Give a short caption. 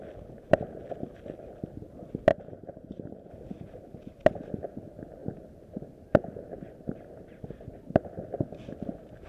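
Fireworks going off.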